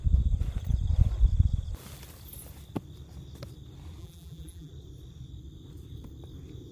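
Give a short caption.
Crickets chirring steadily in dry autumn grass.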